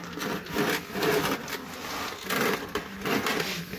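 Gear oil drizzling from a loosened rear differential cover into a drain pan, with irregular clicks and rattles from the cover being worked free and one sharp knock about three and a half seconds in.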